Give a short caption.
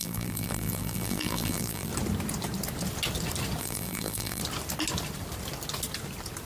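Water dripping from melting icicles.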